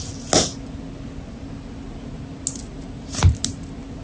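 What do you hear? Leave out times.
Small cosmetic items and their packaging being handled: scattered light clicks and brief rustles.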